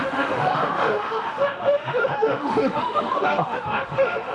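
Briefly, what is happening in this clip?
An audience laughing, many voices overlapping.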